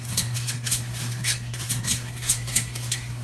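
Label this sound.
spray bottle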